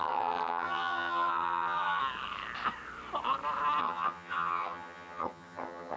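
A man screaming in pain as a dental probe is worked into a decayed tooth: one long cry that breaks out suddenly and sinks slowly over about two seconds, followed by shorter, quieter moans.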